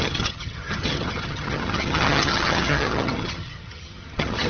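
A Scott Gambler downhill mountain bike rattles and clatters over a rough dirt trail at speed, with wind rushing over the helmet camera's microphone. There is a sharp knock about four and a half seconds in.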